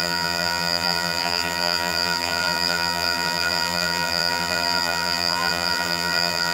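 Steady drone from a stopped freight train: several constant tones under a high, even, fluttering trill, with no sudden knocks or changes.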